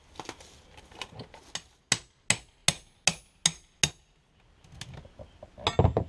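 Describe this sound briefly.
A metal hand tool knocking and prying at the wooden trim under a window as the boards are worked loose: sharp knocks and metallic clinks.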